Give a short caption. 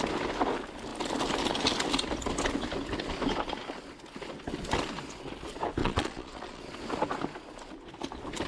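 Electric mountain bike riding a rough dirt and rock trail. The tyres crunch over stones and the bike rattles and knocks over bumps without pause.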